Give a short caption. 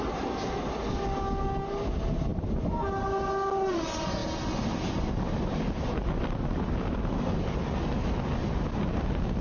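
Train horn sounding two blasts.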